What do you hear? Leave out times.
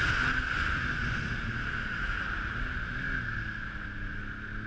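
Turbocharged Ski-Doo snowmobile engine under way, revving up and falling back in repeated surges, with a steady high whine throughout.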